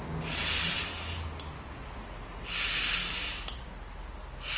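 Three long puffs of breath, each about a second and about two seconds apart, blown into the fuel inlet of a Keihin 26/30 DC carburettor. The blowing tests whether the new float needle valve shuts off the fuel supply with the float raised.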